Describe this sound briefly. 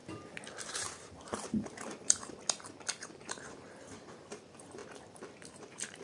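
A person chewing a mouthful of a crunchy fried snack, with faint, irregular crunches.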